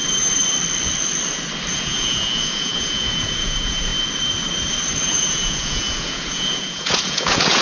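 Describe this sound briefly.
Steady, high-pitched drone of jungle insects, a few constant whining tones over a hiss.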